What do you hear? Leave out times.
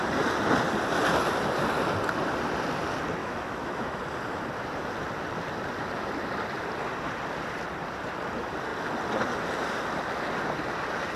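Sea waves breaking and washing against a rocky breakwater.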